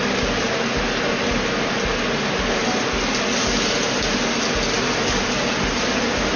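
Sliced onions sizzling in hot coconut oil in a cast-iron skillet as they are dropped into the pan by hand, a steady frying hiss.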